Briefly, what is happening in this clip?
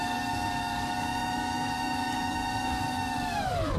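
DJI FPV drone's motors and propellers whining steadily in flight.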